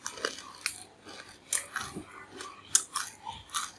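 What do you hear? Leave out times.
Close-up chewing of a crispy rice cracker topped with pork floss.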